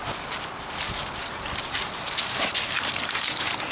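Wolves' paws stepping and shuffling through dry fallen leaves: a run of short crackles and rustles that grows busier in the second half.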